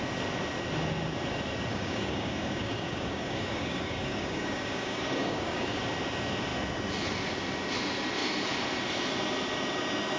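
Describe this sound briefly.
Steady whir and hiss of a Starvision AC5 CNC machining centre running through an automatic head change, with a constant high tone. The noise shifts several times as the ram and the head-magazine covers move.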